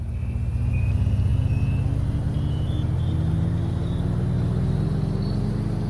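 Car driving on a highway, heard from inside the cabin: a steady low road and engine rumble, with the engine's pitch climbing slowly as the car picks up speed. The sound swells in over the first second.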